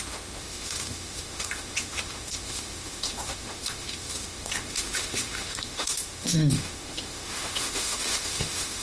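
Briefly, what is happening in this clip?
Close-up chewing of crispy fried chicken, with sharp crunches and wet chewing sounds throughout.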